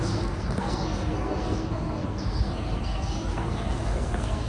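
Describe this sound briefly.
Footsteps on a tiled floor, light irregular taps, over a steady low rumble of wind on the microphone.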